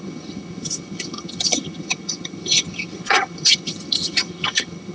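Small cardboard oracle cards being handled and laid down onto piles: faint, irregular rustles and soft taps, the sharpest a little past the middle.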